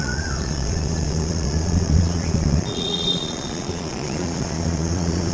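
Rural outdoor ambience: a steady high insect drone, with a short wavering bird call just after the start and a brief high call about three seconds in.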